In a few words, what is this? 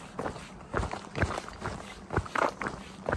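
footsteps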